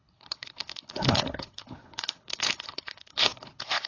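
Foil booster pack crinkling and being torn open by hand: a run of sharp, irregular crackles.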